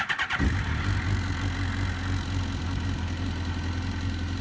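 Suzuki GSX-R1000 K1's inline-four engine being cranked on the electric starter, catching about half a second in and then idling steadily.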